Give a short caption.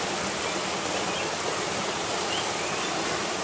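Small waterfall pouring into a rocky pool: a steady, even rush of falling and splashing water.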